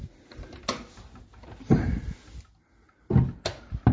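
Wooden sideboard doors and drawers being opened and pushed shut: a handful of separate knocks and clicks of wood and hardware.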